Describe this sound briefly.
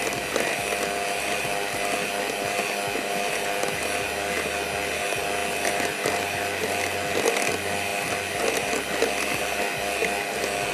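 Thick chocolate-and-sugar cake mixture being stirred in a pan, with light irregular scraping and clinks of the utensil, over a steady hum.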